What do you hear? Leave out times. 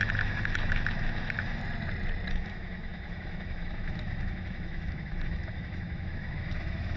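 Motorcycle engine running at a steady road speed.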